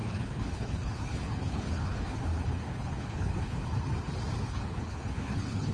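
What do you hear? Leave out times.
Steady low rumble of a 55 m superyacht's engines and propellers working at low speed while manoeuvring astern into a berth.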